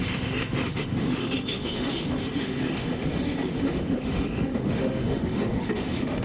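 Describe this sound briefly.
Motorcycle engine running over a rough dirt road, mixed with the diesel engine and clanking steel tracks of a Hyundai crawler excavator close alongside.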